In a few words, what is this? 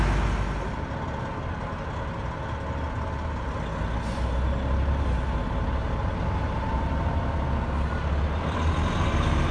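fire truck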